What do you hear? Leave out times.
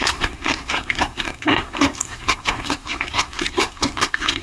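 Close-miked chewing of raw Spanish mackerel sashimi wrapped in seasoned laver with mustard-leaf kimchi: a dense run of small clicking mouth sounds.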